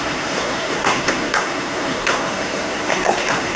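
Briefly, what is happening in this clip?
Scattered short, sharp clicks and snaps from hand-feeding a dog treats.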